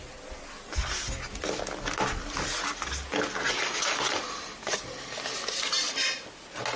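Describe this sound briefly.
Cardboard smartphone box and its paper inserts being handled: scattered light taps, scrapes and rustles of cardboard.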